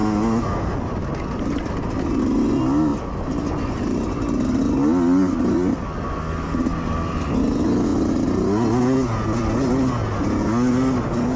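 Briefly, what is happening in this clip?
Yamaha YZ125X 125cc two-stroke single-cylinder dirt bike engine revving hard, its pitch climbing and dropping again and again as the throttle is opened and closed through the trail's turns and bumps.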